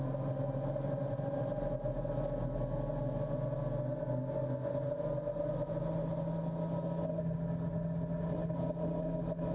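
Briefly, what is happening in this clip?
Modified BMW S54 straight-six of a race car, heard from inside the cockpit, running at steady, moderate revs while the car moves slowly.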